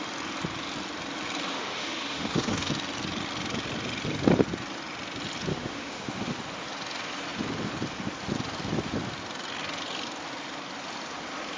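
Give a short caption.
Outrigger fishing boats' engines running steadily over the noise of breaking surf, with a few short thumps.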